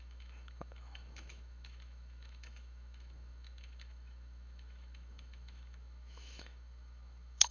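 Typing on a computer keyboard: a run of light key taps, then a sharp double mouse click near the end. A steady low hum runs underneath.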